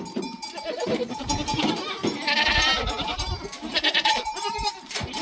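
Goats bleating several times, each call with a shaky, wavering pitch, amid the ringing of livestock neck bells.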